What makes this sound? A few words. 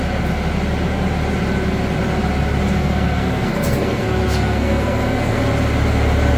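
forklift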